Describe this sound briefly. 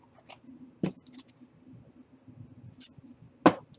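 Trading cards and packs being handled on a table: scattered clicks and taps, brief rustling scrapes, and a few sharp knocks.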